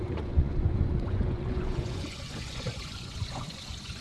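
Water lapping and splashing against a small fishing boat's hull, with wind buffeting the microphone in uneven gusts.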